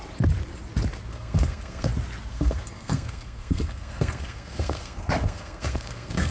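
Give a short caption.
Footsteps of a person walking at a steady pace along a packed dirt trail, a regular series of soft low thuds.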